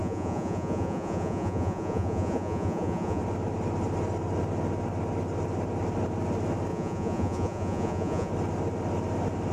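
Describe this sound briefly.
KTR700 diesel railcar heard from inside the cabin, its engine running steadily under way with the rumble of wheels on rail.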